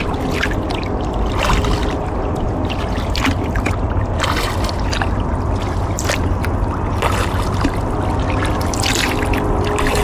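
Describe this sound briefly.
Kayak being paddled on calm water: irregular small splashes and drips from the paddle blades, with gurgling water over a steady low rumble.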